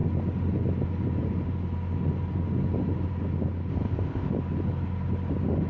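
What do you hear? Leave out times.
A narrowboat's engine running steadily as the boat cruises, a constant low hum with a thin steady whine above it, while gusts of wind buffet the microphone irregularly.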